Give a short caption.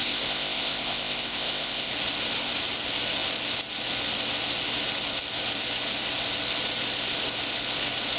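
Steady mechanical whirr of the small motor and gears turning a kinetic LED flower-wheel sculpture, under a constant hiss.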